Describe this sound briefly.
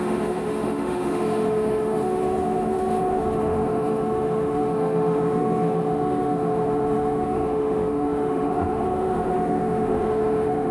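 Engine of an Energreen ILF S1500 self-propelled boom mower running steadily under working load, a constant drone holding several even tones with no change in speed.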